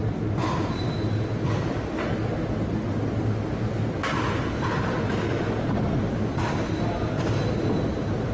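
A knife or cleaver striking a cutting board in a series of sharp, irregular knocks, roughly one a second, as stingray is cut up, over a steady low background hum.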